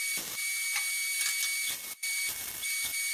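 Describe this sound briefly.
MIG welder arc on steel sheet metal, laying plug welds.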